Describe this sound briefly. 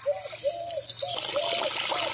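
A maida puri frying in hot oil in a steel kadhai.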